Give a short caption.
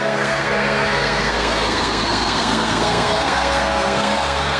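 Steady street traffic noise.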